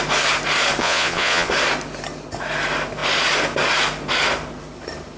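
A metal cake ring twisted back and forth on a stack of matcha crepes on a wooden board, cutting out rounds: a scraping rub in strokes of about three a second, with a short pause about two seconds in, dying away near the end.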